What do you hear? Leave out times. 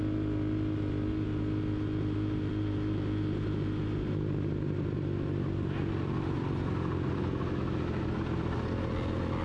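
Motorcycle engine running at a steady cruising speed, its note held level.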